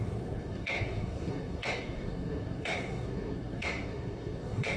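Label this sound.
ticking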